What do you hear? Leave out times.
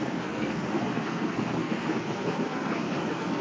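Heavy rain pouring down in a downpour: a steady, dense hiss that holds even throughout.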